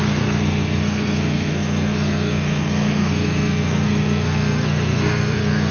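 Steady low electrical hum with a thin, steady high whine above it.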